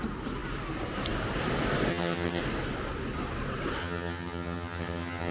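Sea surf washing onto a sandy beach, a steady rush that swells about one and a half seconds in, with wind rumbling on the microphone.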